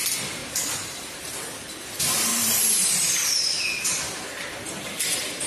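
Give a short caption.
DZ-1000 continuous belt vacuum packaging machine running with a steady mechanical noise.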